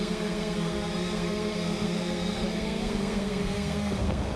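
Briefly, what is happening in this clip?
Quadcopter drone's motors and propellers running with a steady hum and whine.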